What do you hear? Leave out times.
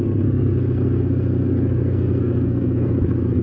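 Motorcycle engine idling close up, steady and loud, with its pitch wavering slightly a few times; other motorcycles idle nearby.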